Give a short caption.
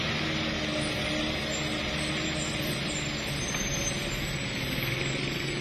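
Motor vehicle engines running steadily on a wet road: a box truck pulling away while motorcycles approach.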